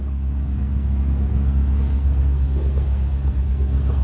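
Steady low drone of running machinery, like an idling engine, with a few faint light knocks in the second half.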